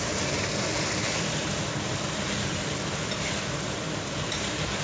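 Whole prawns sizzling steadily as they are stir-fried in a hot stainless steel wok, with a few light clicks from the metal spatula against the pan in the second half.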